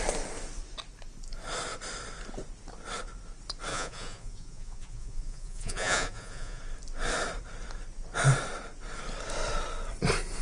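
Close, audible breathing: short breaths and sighs at uneven intervals, with a brief low voiced sound about eight and a half seconds in.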